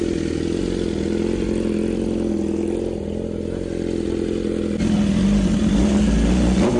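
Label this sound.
motorcycle engine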